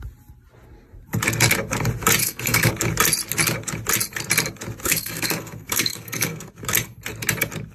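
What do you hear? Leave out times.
Hand-cranked 1918 machine-gun belt loader being cranked, its mechanism clattering in rapid clicks as .30-06 cartridges are pushed into a fabric ammunition belt.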